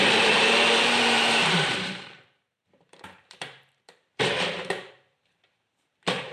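NutriBullet personal blender motor running as it blends ripe mango halves, a loud steady whir with a low hum for about two seconds before it stops. It is followed by a few shorter bursts of sound.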